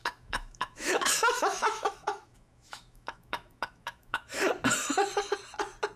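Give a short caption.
People laughing in short breathy bursts and snorts.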